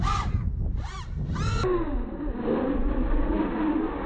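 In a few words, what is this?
racing drone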